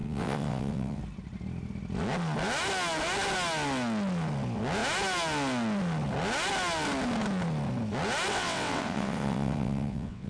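Yamaha FZ1's inline-four engine through a LeoVince SBK exhaust, revved hard on the standing bike. A few short blips come first, then from about two seconds in, five or so big revs, each climbing quickly and falling slowly back toward idle.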